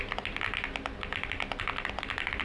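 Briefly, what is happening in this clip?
Owlab Spring Alice-layout mechanical keyboard, with stock TTC Wild switches, a polycarbonate plate, leaf-spring mounting and XMI Handarbeige keycaps, being typed on. A few lone keystrokes come first.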